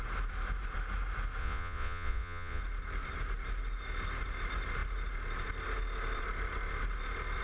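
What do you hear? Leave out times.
Go-kart engine running hard, heard from onboard while lapping, its pitch rising and falling gently with the throttle through the corners.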